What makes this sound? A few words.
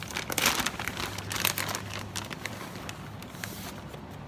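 plastic bag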